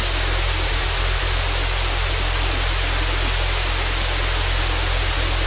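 Loud, steady static hiss with a low hum underneath, covering any room sounds.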